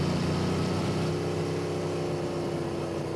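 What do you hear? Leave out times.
Yamaha MT-10's crossplane inline-four engine running under way on the bike, its note rising and falling with changes in engine speed.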